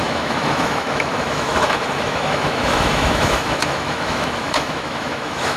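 Steady background noise with a few light clicks of parts being handled and fitted at the engine's intake, one sharper click a little before the end.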